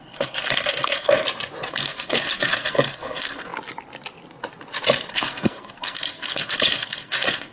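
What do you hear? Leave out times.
Mame shiba eating dry kibble from a hard plastic Fun Feeder Mini slow-feeder bowl: pellets clattering and clicking against the plastic ridges as the dog noses and bites through them. It comes in spells of rapid clicking with short quieter pauses between.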